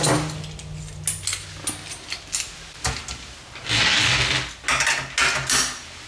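Metal clips and rings of dog-grooming restraints clicking and clattering as the restraints are put on a dog. There is a short rasping noise about halfway through.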